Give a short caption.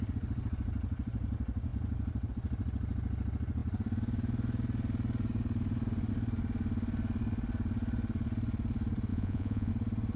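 ATV engine running under way on a trail.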